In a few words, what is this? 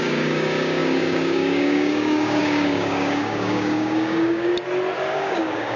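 car engine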